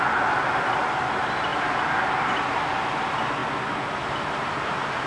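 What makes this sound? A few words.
city traffic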